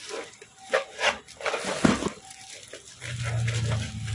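Plastic packaging and cardboard rustling and crinkling in irregular bursts as a wrapped package is pulled out of a cardboard box. A low steady hum comes in about three seconds in.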